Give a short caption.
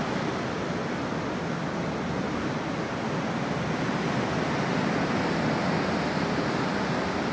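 Sea surf breaking and washing onto the shore, heard as a steady, even rush of noise.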